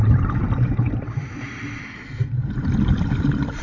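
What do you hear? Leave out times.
Scuba diver breathing through a regulator underwater.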